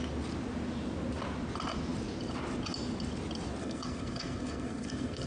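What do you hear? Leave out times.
Scattered sharp metallic clicks and clinks, irregularly spaced, from a socket extension and wrench being worked in a spark-plug well while a new plug is fitted and tightened.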